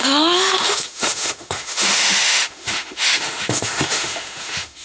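Unpacking a hard-shell flight case with a knife: a brief rising squeal near the start, then a few sharp clicks and a short stretch of scraping or tearing about two seconds in.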